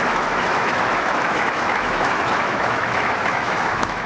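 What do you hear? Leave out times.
Audience applauding steadily.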